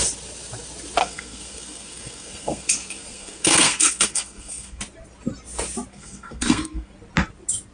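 A short hiss, then the stainless steel lid of a steamer pot being handled: scattered sharp metal clinks and knocks, the loudest cluster about three and a half seconds in.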